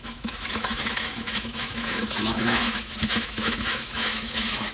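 Soft rustling and small irregular taps of paper and cardboard being handled as posters are pulled out of their packaging, over a faint steady hum.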